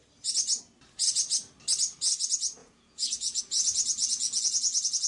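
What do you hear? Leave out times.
Flamboyan songbird singing.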